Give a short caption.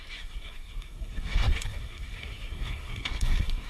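Mountain bike riding down a dry, rutted dirt trail: wind over the camera microphone and tyre and frame rattle.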